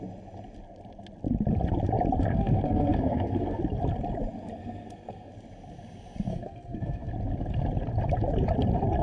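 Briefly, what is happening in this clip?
A scuba diver's breathing through a regulator, heard underwater and muffled.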